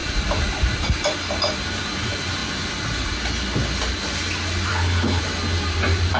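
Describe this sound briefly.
Light clinks and taps of kitchen utensils and cookware, scattered and irregular.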